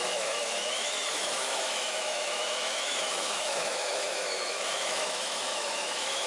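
Cordless battery-powered mini chainsaw, fitted with a non-original replacement motor, running steadily under load as its freshly hand-sharpened chain cuts through a branch of frozen green walnut. The motor's whine wavers slightly in pitch over the steady rasp of the chain in the wood.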